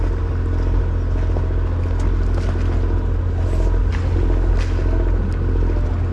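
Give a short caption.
Party fishing boat's engine running with a steady low drone. A few light clicks and taps are scattered through it.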